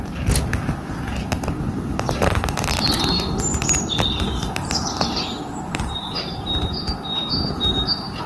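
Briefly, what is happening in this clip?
A songbird singing at night in short phrases of high, thin notes and trills, several phrases with pauses between them. A few brief knocks sound in between.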